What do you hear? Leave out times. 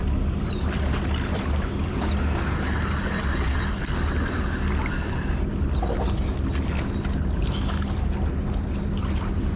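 Steady waterside ambience.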